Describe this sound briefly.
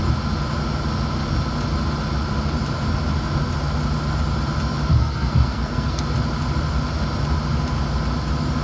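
Steady cabin noise of a jet airliner taxiing.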